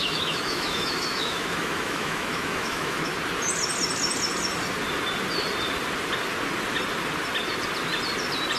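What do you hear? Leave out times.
A stream running steadily.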